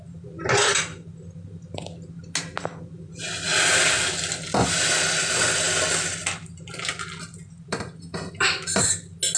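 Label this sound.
pouring liquid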